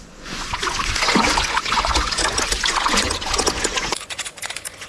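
Water splashing and trickling, loud and busy, that stops abruptly about three and a half seconds in; a few faint clicks follow.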